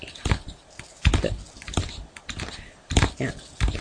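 Pen stylus tapping on a tablet computer's screen: a series of irregular sharp taps, about one or two a second, as dots are marked in and a word is handwritten.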